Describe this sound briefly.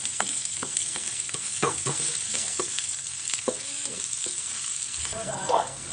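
Chopped red onions sizzling in hot oil with browned garlic in a wok, as a spatula stirs them with a dozen or so scrapes and taps against the pan.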